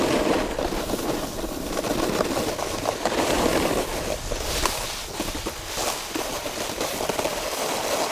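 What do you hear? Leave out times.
A snowboard sliding and scraping over soft, wet snow, with wind buffeting the microphone.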